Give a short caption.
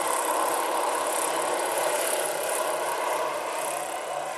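Large electric RC scale model helicopter (AH-1 Cobra, about 2.5 m rotor) in flight: a steady whine from the electric drive with the whoosh of the rotor blades.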